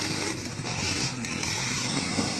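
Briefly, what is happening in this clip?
Several pro-modified lawn mower engines running together, their pitch rising and falling over and over as the drivers rev and ease off.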